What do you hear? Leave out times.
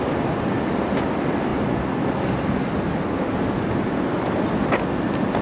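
Steady outdoor city background noise: an even rumble with a faint high thin tone that comes and goes. A few sharp clicks are scattered through it.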